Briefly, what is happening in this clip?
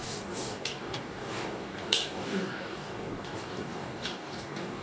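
Scattered small clicks and brief scrapes of a screwdriver and hands working on a motorcycle's handlebar switch housing.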